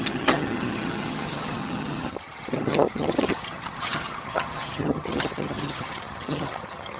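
Steady hum of several even tones from a hovering quadcopter drone's propellers, which cuts off abruptly a little over one and a half seconds in. After that come scattered faint knocks and rustles.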